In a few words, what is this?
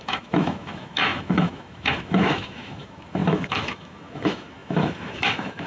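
taps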